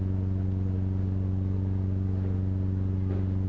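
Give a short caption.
A steady low electrical hum with a stack of evenly spaced overtones, unchanging throughout, of the kind a microphone and sound system pick up from the mains.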